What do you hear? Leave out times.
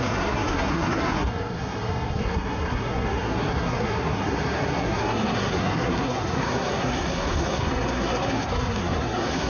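Rock and debris of a landslide pouring down a mountainside.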